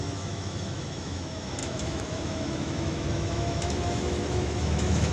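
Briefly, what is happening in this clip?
Volvo B12BLEA articulated bus's diesel engine and driveline heard from inside the cabin, pulling with a deep drone and a whine that climbs and falls in pitch as it goes through the gears.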